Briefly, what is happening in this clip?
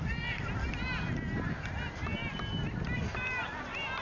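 Distant shouting voices carrying across an open field: short, repeated calls with no clear words, over a low rumble of wind on the microphone.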